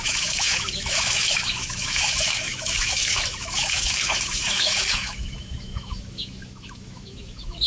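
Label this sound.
water splashing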